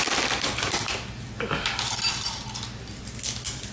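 A hand rummaging in a plastic snack bag of pretzel sticks: the bag crinkles and the pretzels rattle for about the first second, followed by scattered light crackles and snaps as the pretzels are handled and broken.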